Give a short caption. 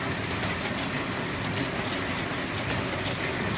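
Automatic hinge-spring forming machines running: a steady, dense mechanical clatter of rapid clicks that does not let up.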